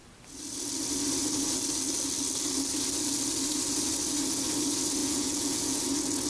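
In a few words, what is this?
lathe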